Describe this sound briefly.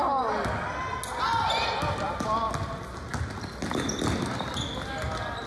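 A basketball bouncing on a hardwood gym floor as players dribble up the court. Voices of players and spectators call out over it, echoing in the gym.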